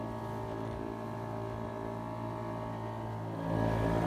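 Small motorboat's engine running steadily at cruising speed, a constant hum that gets louder about three and a half seconds in.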